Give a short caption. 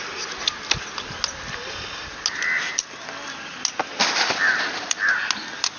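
Crows cawing several times, with sharp clicks scattered between the calls as a knife tip taps and picks at a boiled egg's shell.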